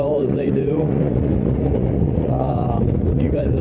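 Honda GL1800 Gold Wing's flat-six engine running at a steady cruise, a steady low drone mixed with wind noise on the microphone. A man's voice speaks over it in the first second and again later.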